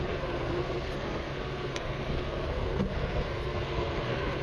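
A boat motor idling steadily, with wind buffeting the microphone.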